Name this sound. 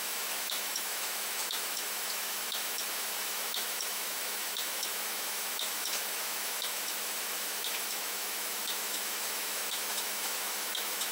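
flasher relay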